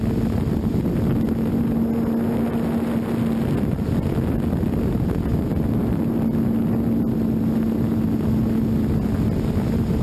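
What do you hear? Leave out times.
Electric motors and propellers of an FPV multirotor drone buzzing steadily, heard close up through the aircraft's own onboard camera. The pitch wavers and shifts as the throttle changes.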